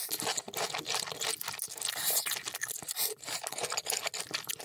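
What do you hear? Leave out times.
Close-miked chewing of crispy deep-fried battered food, a dense run of fast crunches and crackles.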